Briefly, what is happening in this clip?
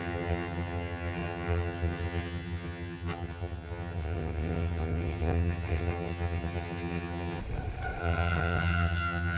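Wind buffeting an action camera's microphone over the rumble and rattle of a mountain bike rolling down a dirt trail.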